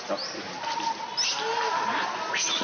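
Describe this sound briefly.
Baby pig-tailed macaque crying.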